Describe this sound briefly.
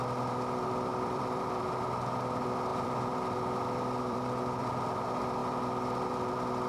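Piper PA-32 Cherokee Six's single piston engine and propeller droning steadily in flight, holding one even pitch throughout.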